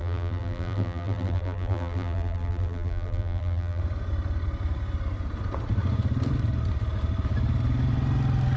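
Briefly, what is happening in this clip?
Motorcycle engine running at low speed on a rough gravel descent.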